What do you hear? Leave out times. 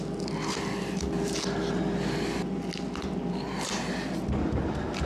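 Gloved hands pressing and rubbing carpet down onto glue-tacky plywood: scattered short crackles and sticky peeling sounds as the nitrile gloves pull off the tacky spray adhesive and carpet fibres, over a steady low hum.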